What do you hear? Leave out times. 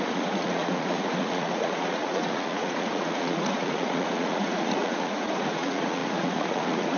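Shallow river rushing over a stony riffle: a steady, even rush of flowing water.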